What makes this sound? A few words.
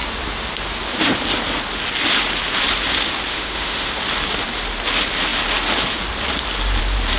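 plastic bag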